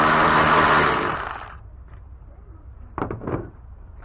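Cordless power wrench spinning out a 13 mm fan bolt: a loud, steady motor whine that stops about a second in. A few light knocks of the tool and bolt follow.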